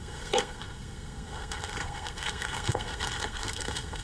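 A sharp knock about half a second in, then plastic packaging crinkling and rustling as a small clear bag of accessories and parts is lifted out of a foam-lined box.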